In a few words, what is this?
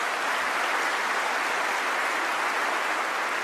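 audience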